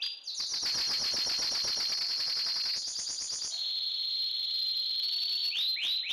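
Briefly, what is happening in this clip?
Domestic canary singing close by.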